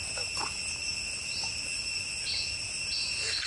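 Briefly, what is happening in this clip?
Insects shrilling steadily at one high held pitch, with scattered small clicks and smacks of chewing.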